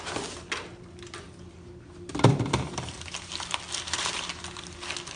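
Brown kraft packing paper crinkling and rustling as a heavy wrapped item is unwrapped by hand. About two seconds in there is a single dull thump, the loudest sound, as a cardboard box is set down on the floor.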